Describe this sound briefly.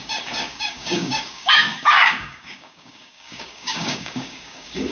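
Small dogs barking during play.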